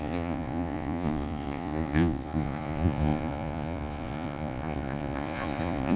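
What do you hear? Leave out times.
A JCB crawler excavator's diesel engine running with a steady drone, mixed with clanking of steel tracks and scattered sharp knocks of rock.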